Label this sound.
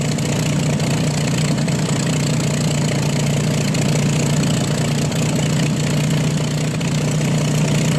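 aircraft engine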